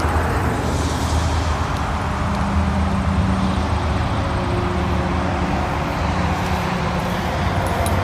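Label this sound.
vehicle engine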